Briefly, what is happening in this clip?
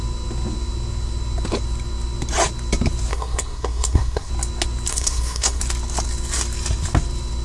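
A trading-card box and its tin case being handled and opened: scattered clicks, taps and short rustles, with a few louder clusters, over a steady background hum.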